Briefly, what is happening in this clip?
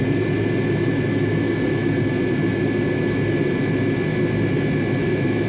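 Rear-mounted Pratt & Whitney JT8D turbofans of a McDonnell Douglas MD-83 heard from inside the cabin while taxiing: a steady rumble with a thin high whine.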